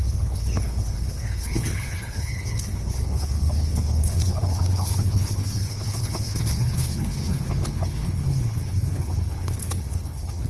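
Roosters and hens clucking now and then, with a few short high calls about one and a half seconds in, over a steady low rumble.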